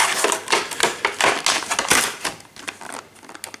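Clear plastic blister packaging crinkling and crackling as it is handled, a dense run of sharp crackles that thins to a few light ticks after about two seconds.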